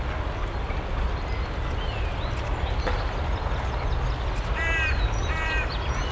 Schweizergarten, Wien, Österreich - Schweizer Garten
ambience of Schweizer Garten at the lake - constant traffic hum in the background, birds, dogs, pedestrians passing by - recorded with a zoom Q3